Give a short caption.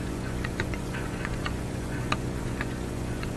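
Wood duck ducklings stirring in their nest box.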